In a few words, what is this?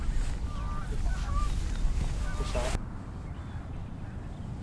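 golf club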